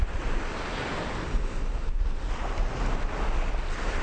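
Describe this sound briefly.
Small sea waves breaking and washing up a sandy shore.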